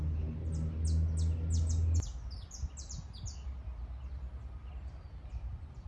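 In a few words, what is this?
engine hum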